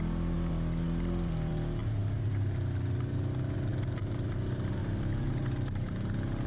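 Polaris RZR 900S side-by-side's twin-cylinder engine running steadily at trail speed. Its note drops to lower revs about one and a half seconds in.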